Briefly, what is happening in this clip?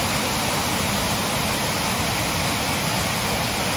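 Spring-fed stream rushing steadily, with a low rumble in the first part.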